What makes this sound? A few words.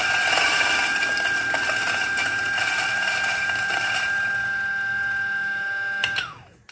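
coffee grinder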